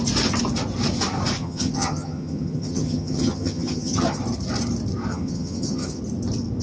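Two young dogs tussling, one whimpering in short high cries among quick sharp clicks and scuffles.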